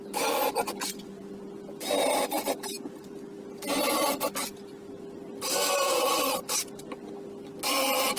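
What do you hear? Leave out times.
Bosch 18V cordless drill boring holes for drawer pulls through wooden drawer fronts.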